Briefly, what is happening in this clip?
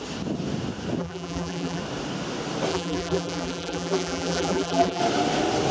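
Tokyo Metro 10000 series electric train pulling out and gathering speed, its traction motors whining up in pitch over a growing rumble and wheel clatter.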